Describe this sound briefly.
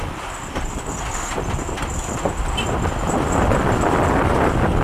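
Riding on a motorbike.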